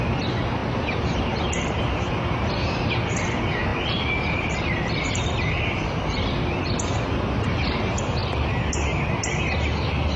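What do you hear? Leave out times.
Garden ambience: small birds chirping and twittering over a steady faint hiss.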